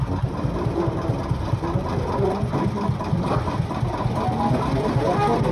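Small narrow-gauge diesel locomotive's engine running with a steady, fast low chugging beat as the locomotive moves slowly along the track.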